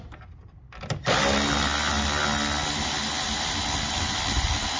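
Cordless electric ratchet backing out a 10mm headlight bolt: a couple of light clicks, then about a second in the motor starts and runs steadily at one pitch.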